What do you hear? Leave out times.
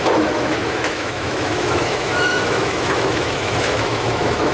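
Isuzu Rocky six-cylinder diesel engine of a dump truck running steadily, powering the hydraulic pump that tips the dump bed to unload sugarcane.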